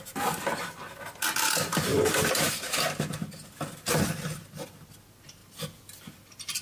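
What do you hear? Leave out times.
Cardboard box and packing handled by hand while a tower CPU cooler is lifted out.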